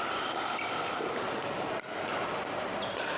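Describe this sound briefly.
Pickleball paddles striking balls: a scattering of sharp pops over a steady background din of play and voices.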